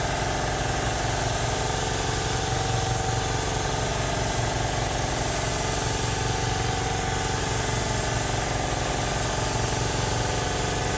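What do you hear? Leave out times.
Paint spray gun hissing as it lays down clear coat in passes.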